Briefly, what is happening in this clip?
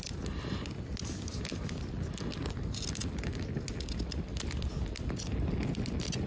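Open wood campfire crackling with many sharp, irregular pops as makkara sausages grill over it, above a steady low rumble.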